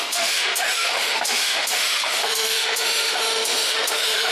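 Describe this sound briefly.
Popcorn packing-line machinery with a multihead weigher running.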